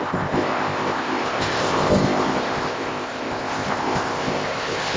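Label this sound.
sea waves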